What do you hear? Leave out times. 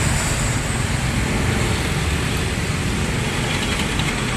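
Takoyaki batter sizzling in the takoyaki pan, under a steady rumble of passing road traffic.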